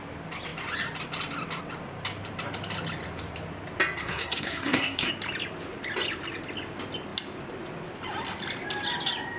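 Budgerigars chattering and chirping, mixed with many sharp little clicks, louder bursts of calls about three and a half to five and a half seconds in and a short whistled note near the end.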